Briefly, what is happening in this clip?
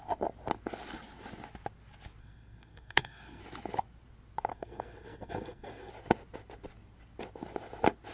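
Fingers tapping on plastic objects for ASMR: quick, hollow clicks and knocks in irregular flurries with brief pauses between.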